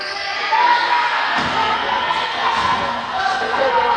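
A basketball bouncing on a hardwood gym floor, a thud about one and a half seconds in, over spectators' voices.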